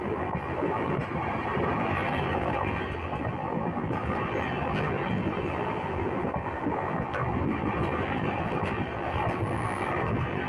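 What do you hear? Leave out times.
Train coaches rolling past at rail level: a continuous rumble and clatter of steel wheels running on the rail beside the microphone, with a faint high wheel squeal.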